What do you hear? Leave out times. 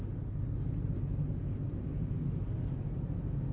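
Steady engine and tyre noise heard from inside a moving car's cabin: a low, even rumble.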